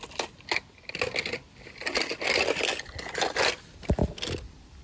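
Toy cars and plastic toys rattling and clicking against each other as they are handled in a wicker basket, with a thick rustle in the middle. Two low knocks come about four seconds in.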